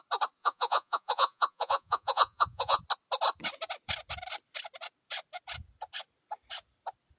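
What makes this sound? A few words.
chukar partridge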